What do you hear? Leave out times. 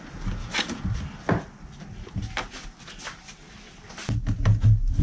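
Sharp clicks and knocks of a plastic engine cover and intake parts being handled and snapped into place.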